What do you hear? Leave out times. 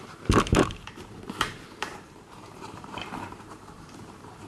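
Handling noises: a leather camera case rustling and crinkling as a Braun Nizo S8 Super 8 cine camera is taken out and turned over in the hands, with scattered light clicks and knocks.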